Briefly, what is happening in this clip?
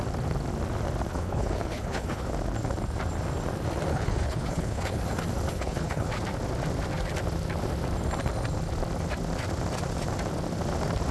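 Steady, loud vehicle running noise: a dense low rumble with hiss above it and no clear pitch, unchanging throughout.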